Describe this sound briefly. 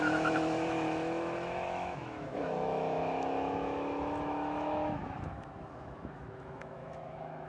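Fox Body Mustang exhaust through Flowmaster 40 series mufflers, loud as the car accelerates hard past.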